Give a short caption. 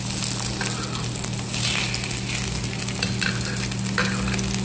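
Prawn vadas shallow-frying in coconut oil, a steady sizzle, with several light taps and scrapes of a spatula in the pan as the patties are turned.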